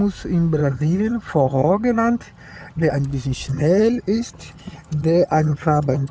Kurpark Bad Hamm, Hamm, Germany - A romantic place...
Marcos takes us to his favourite place in Hamm… we are in the “Kurpark” of the spa “Bad Hamm”, sitting at a bench at the end of the pond, listening to the sounds around us… the people here, says Marcos are walking quietly and more slowly than elsewhere as if they were at a sacred place… and he adds a story, that once he has listened here at this place to familiar sounds from home…
Marcos führt uns an seinen liebsten Ort in der Stadt… im Kurpark von “Bad Hamm”, am Ende des Teiches… und er erzählt uns, dass er einmal hier ungewöhlichen und bekannten Klängen zugehört hat….